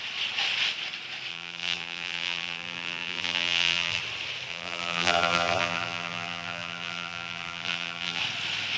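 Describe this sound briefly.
Plastic bag rustling and crinkling as wet cement mix is scooped out of it by hand, with soft slushy scraping of the mix.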